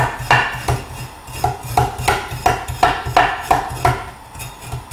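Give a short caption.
A Chinese cleaver scraping the skin off a piece of ginger on a wooden chopping board, in quick runs of short strokes with the blade knocking the board, broken by short pauses.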